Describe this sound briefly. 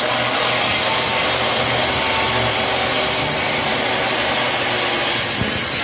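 Corded circular saw cutting through a wooden post, the blade running steadily under load.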